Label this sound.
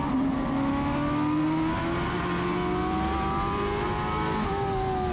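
race car engine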